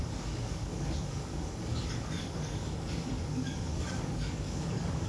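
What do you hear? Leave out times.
Moscow monorail train heard from inside the car as it runs along its elevated beam: a steady low rumble with scattered small clicks and rattles.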